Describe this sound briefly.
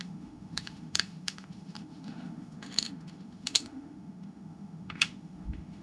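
Small metal parts of a Shimano Calcutta 100XT baitcasting reel being taken apart by hand: scattered light clicks, taps and scrapes of parts and small tools against a metal tray.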